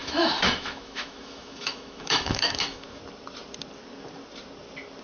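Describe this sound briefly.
Kitchen clatter: dishes and utensils being handled on a counter, a few separate bursts of short clinks and knocks.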